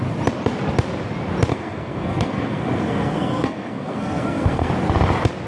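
Aerial fireworks shells bursting: a string of sharp bangs at irregular intervals, about eight in six seconds, with a quick cluster of crackling pops near the end.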